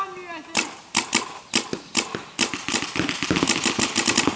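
Paintball markers firing: sharp, irregular pops, single shots at first, then a quicker string of shots about three and a half seconds in.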